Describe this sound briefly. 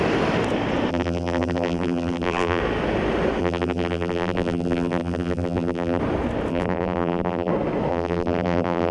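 Jet aircraft engine noise across a series of edited clips that cut abruptly several times.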